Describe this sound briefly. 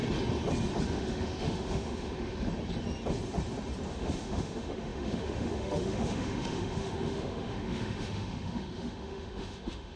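Passenger coaches of an express train rolling past on the track, wheels clattering over the rail joints.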